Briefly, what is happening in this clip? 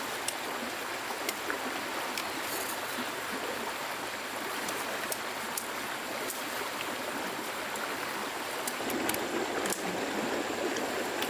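Running water of a stream.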